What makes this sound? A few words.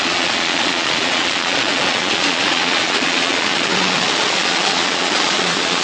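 pool water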